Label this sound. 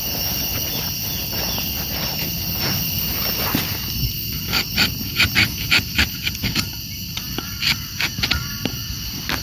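tapping knife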